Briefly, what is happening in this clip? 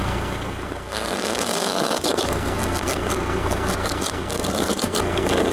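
Car engine running with a steady low hum while its tyre rolls on gravel over whoopee cushions.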